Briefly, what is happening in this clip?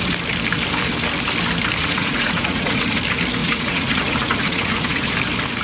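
Whole snapper deep-frying in a pan of hot oil: steady, loud sizzling and bubbling.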